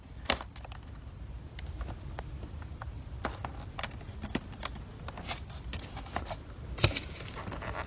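Scattered sharp plastic clicks and small knocks, a dozen or so at uneven intervals, as hands press a plastic clip on a Dyson DC24 vacuum's cleaner head into place; the clip does not snap home cleanly.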